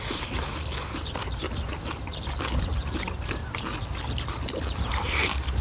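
People chewing and smacking while eating braised kimchi and meat, with many small clicks of eating utensils over a low steady hum.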